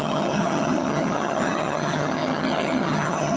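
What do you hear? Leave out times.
Handheld gas-cartridge blowtorch burning with a steady hiss.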